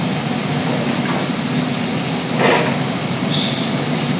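Tohatsu V38CS portable fire pump's engine running steadily at a constant speed. A brief louder sound stands out a little past halfway.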